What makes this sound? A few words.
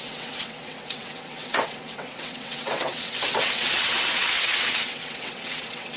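water tap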